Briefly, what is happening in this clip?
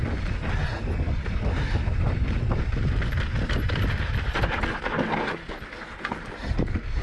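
Downhill mountain bike ridden fast over a dry dirt and gravel trail: steady wind rush on the microphone, with tyre noise and constant small knocks and rattles from the bike over the rough ground.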